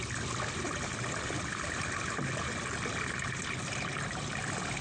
Aglonas basilica, Latvia, the Holy Spring
One of the oldest and most popular springs in Latgale region. People come here to fill yje bottles with fresh "holy" water
Latgale, Latvija, 30 July 2020, 16:30